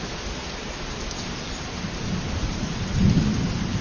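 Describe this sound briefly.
Heavy rain falling steadily on a roof.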